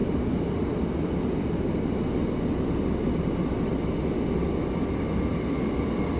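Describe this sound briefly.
A Seoul Subway Line 8 train running between stations, heard from inside the passenger car: a steady rumble of wheels on rail and running gear, with a faint high whine that comes and goes.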